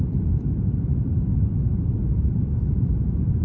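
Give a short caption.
Steady, even low rumble of airflow and engines heard inside the cabin of a Boeing 737 MAX 9 airliner.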